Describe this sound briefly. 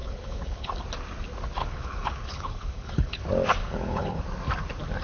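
Wild boars feeding: snout rooting and chewing in the soil, a run of small crunches and clicks.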